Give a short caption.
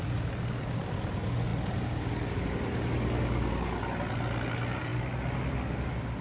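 Diesel engine of a steel cargo barge running hard as it passes close by, a steady hum over the rush of fast-flowing water.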